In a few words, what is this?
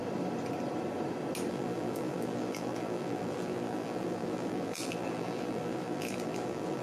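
pliers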